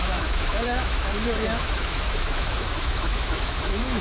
luxembourg, city park, fountains
Standing on a wooden bridge between two fountains. The sound of the water spraying and floating, nearby two old men feeding the ducks are talking, the ducks cackle two bicycles cross the wooden bridge.
international city scapes - topographic field recordings and social ambiences